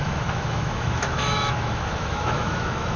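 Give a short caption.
Diesel engines of heavy mining equipment running steadily with a low rumble.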